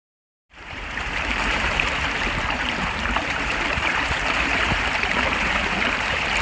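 Silence for under a second, then the steady rush of a fast, shallow stream flowing over riffles, with a low rumble beneath it.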